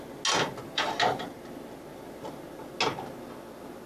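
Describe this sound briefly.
Sharp clicks and knocks of a small wooden locker door and its fittings being handled.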